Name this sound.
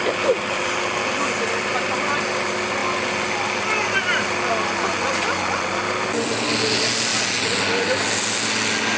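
tractor engine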